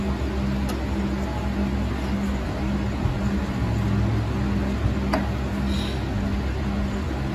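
Steady machine hum from a small electric motor, with a low tone pulsing about twice a second over a low rumble. A faint click about five seconds in.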